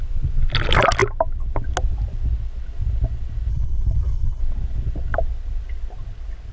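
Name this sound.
splash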